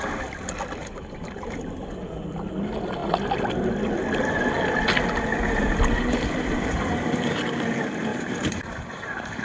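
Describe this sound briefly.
The brushed 550 electric motor and geared drivetrain of an HG P408 RC crawler whine under throttle, the pitch rising and falling as it drives.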